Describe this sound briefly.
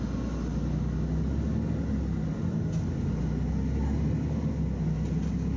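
LiAZ-5292.22 city bus heard from inside the passenger cabin: the diesel engine idles steadily while the bus stands.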